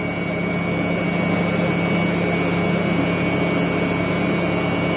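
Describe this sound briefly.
Mechmate CNC router spindle running with an endmill milling 10 mm S355MC steel plate: a steady high whine and low hum over the even noise of the cut.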